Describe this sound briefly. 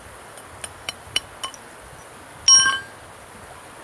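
Sharp metallic clinks, a dozen or more at irregular intervals, each ringing briefly.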